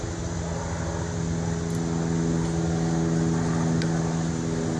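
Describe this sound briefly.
A steady engine drone, a low even hum with no change in pitch, runs through the whole stretch.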